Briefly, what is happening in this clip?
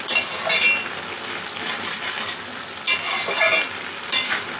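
A metal spatula stirring spinach and shrimp in a metal pan, with about ten irregular clinks and scrapes against the pan, some ringing briefly. Under them runs the steady sizzle of the simmering curry; the greens are nearly cooked.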